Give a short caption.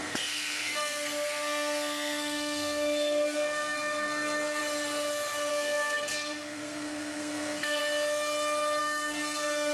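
High-speed router motors of a CNC stair router running at speed with a steady whine, their dovetail bits routing housings in wooden stair stringers.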